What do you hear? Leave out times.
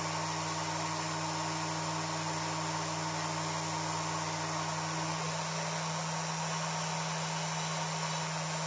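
Small rotary tool running steadily with an abrasive bit grinding and polishing the cast-aluminium edge of a Suzuki FZ50 engine cover, a continuous motor whine.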